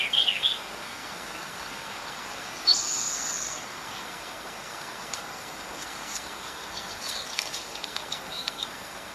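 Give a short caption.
Songbirds singing.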